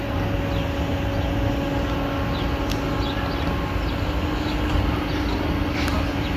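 Outdoor ambience: a steady low hum and rumble, with small birds chirping on and off and a couple of faint clicks.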